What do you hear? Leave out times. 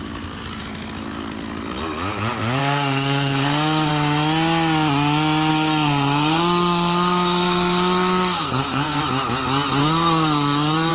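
Two-stroke chainsaw cutting into a large tree trunk.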